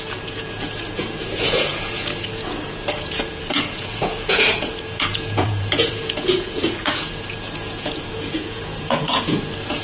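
Raw mutton pieces being mixed with spices in a stainless steel bowl: irregular clinks and knocks against the steel as the meat is stirred and turned.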